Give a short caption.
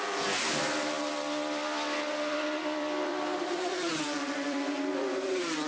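Racing motorcycles going past flat out, one after another.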